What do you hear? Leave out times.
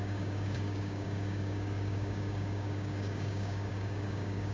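Steady low mechanical hum of commercial kitchen equipment, unchanging throughout.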